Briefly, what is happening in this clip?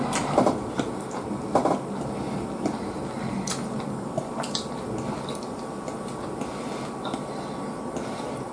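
A person chewing and eating grilled eel (unagi), soft wet mouth sounds with chopsticks clicking against the plate now and then, and a few louder brief mouth noises.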